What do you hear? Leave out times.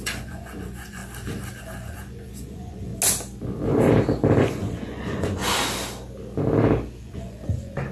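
Makeup things being handled: a few sharp clicks and taps, with soft rustling and breaths, over a faint steady low hum.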